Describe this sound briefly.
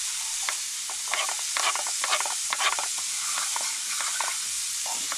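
A metal fork stirring and scraping pasta in a small camping frying pan on a portable gas stove, in irregular scrapes and clicks over a steady sizzle.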